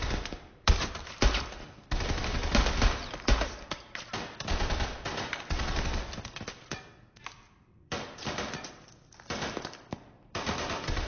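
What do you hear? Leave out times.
Film sound-design gunfire in a shootout.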